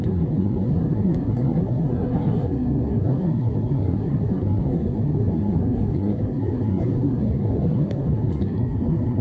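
Airbus A320 cabin noise heard from a window seat over the wing during descent: a steady, deep drone of engine and rushing air that holds an even level throughout.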